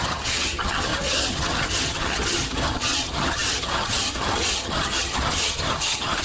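Manual food chopper being worked to chop onion: a repeated ratcheting whir of the spinning blades, about two strokes a second.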